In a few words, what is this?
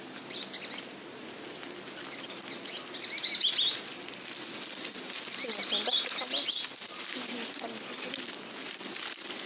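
leaf rustle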